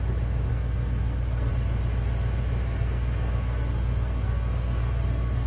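BMW car engine idling steadily with the air-conditioning compressor running, while the system is topped up with R134a refrigerant.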